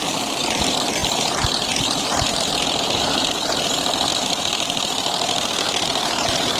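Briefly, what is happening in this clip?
Horse-drawn sickle-bar mowing machine cutting thick hay.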